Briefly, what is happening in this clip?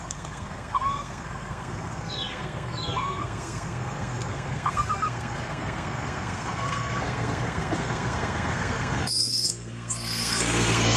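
Animal chirps and squeaks.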